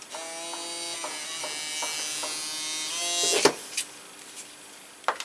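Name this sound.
electric tool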